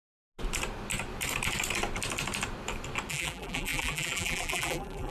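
Typing on a computer keyboard: a fast, uneven run of keystroke clicks. The sound drops out completely for a moment just after the start.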